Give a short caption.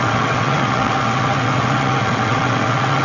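LeBlond Regal 15 x 30 engine lathe running under power with its spindle empty and no cut being made.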